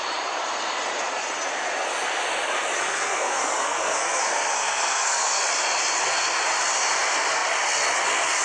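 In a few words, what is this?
jet airliner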